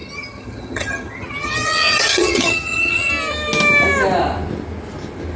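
Several cats meowing at once, their calls overlapping and loudest about one and a half to two and a half seconds in, with a few sharp clicks among them.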